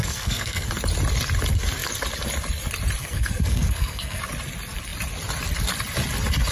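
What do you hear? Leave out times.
Mauna Loa's erupting lava: a steady crackling hiss full of small pops.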